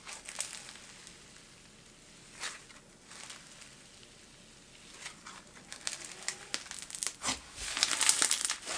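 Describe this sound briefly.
Snow fizz slime being stretched, folded and squeezed by hand, giving irregular crackling and popping.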